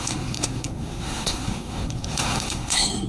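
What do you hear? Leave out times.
Small handling clicks and ticks.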